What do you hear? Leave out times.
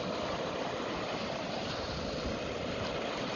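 Ocean waves breaking and washing up on a beach.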